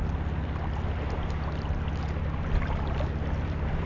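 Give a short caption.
Wind and sea-water noise with a few swells of surf or splashing.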